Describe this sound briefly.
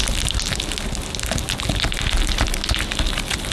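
A silicone whisk creams softened butter in a glass mixing bowl: wet, squishy clicks and light taps against the glass.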